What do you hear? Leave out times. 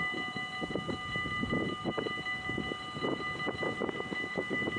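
Level crossing warning bell ringing steadily, with wind gusting on the microphone as a steam-hauled train approaches in the distance.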